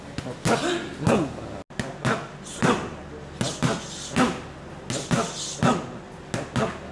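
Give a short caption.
Boxing gloves smacking curved Thai pads held by a trainer.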